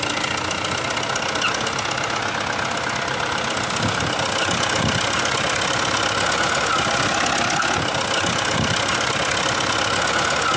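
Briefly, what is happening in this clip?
Diesel tractor engine running under load as it hauls a trolley heavily loaded with sugarcane.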